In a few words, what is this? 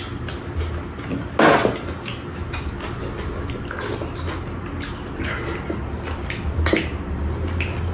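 spoon and bowl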